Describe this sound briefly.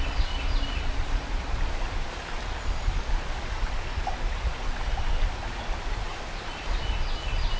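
Flowing river water, a steady rushing noise with a deep rumble underneath.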